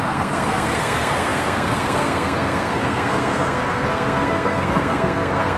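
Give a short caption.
Steady urban road traffic noise, a continuous wash of passing cars and buses.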